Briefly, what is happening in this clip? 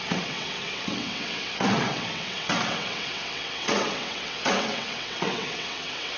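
A perforated metal skimmer knocking and scraping against the sides of a metal tub as it stirs minced meat and rice. There are about eight sharp knocks at irregular intervals, each ringing briefly, over a steady hum.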